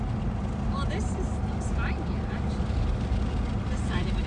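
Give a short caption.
Steady low rumble of a car's engine and tyres heard from inside the cabin while driving along a highway.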